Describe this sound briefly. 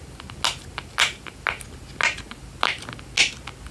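Bubbles of a silicone pop-it fidget toy being pressed in one at a time.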